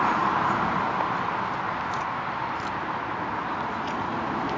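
Steady road traffic noise, slowly easing off, with a few faint clicks of a spoon against a bowl.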